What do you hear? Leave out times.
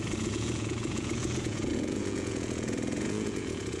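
Dirt bike engine running under way on a trail, heard close up from the rider's own bike.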